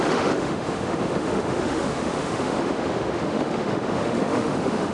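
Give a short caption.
Strong wind buffeting the camera microphone over breaking surf, a rushing noise that swells and eases.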